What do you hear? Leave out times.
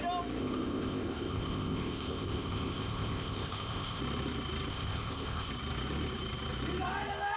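Turbocharged Honda B18 four-cylinder engine running steadily at idle on its first start-up after the build, the idle set a little low.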